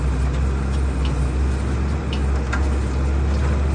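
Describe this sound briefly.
Motor grader's diesel engine running steadily, with a few short knocks.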